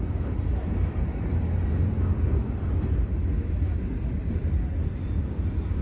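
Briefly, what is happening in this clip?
Long mixed freight train of hopper, gondola and tank cars rolling slowly past: a steady rumble of wheels on rail, with scattered clicks from the wheels and a few brief wheel squeals.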